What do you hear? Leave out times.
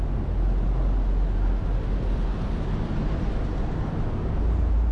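Steady low rumble of urban traffic and vehicle engines.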